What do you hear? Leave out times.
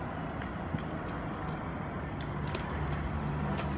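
City street traffic: transit buses and cars passing, a steady mix of engine hum and tyre noise.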